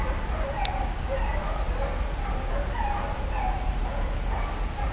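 A pack of hunting hounds baying in the distance, short faint cries every half second or so, the cry of hounds running a trail.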